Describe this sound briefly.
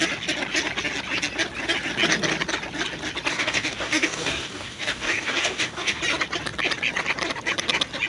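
A large flock of mallards quacking and chattering, many short calls overlapping without a break.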